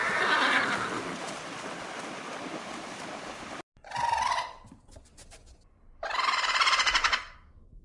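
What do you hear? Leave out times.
A horse neighs over a steady rushing background.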